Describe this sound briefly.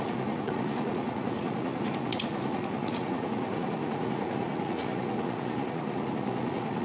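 Washing machine running: a steady droning hum with several steady tones in it. A few sharp clicks and knocks of plastic baby bottles being handled on a counter break in now and then.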